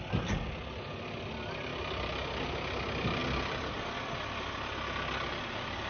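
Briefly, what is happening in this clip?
Diesel engine of a JCB 3DX backhoe loader running steadily, with a few sharp knocks.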